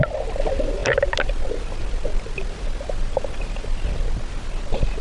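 Muffled underwater rumble and gurgle of river water heard through a submerged camera, with a few sharp knocks in the first second and a half.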